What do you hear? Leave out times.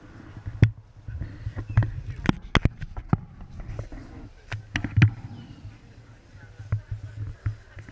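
Indistinct voices of onlookers.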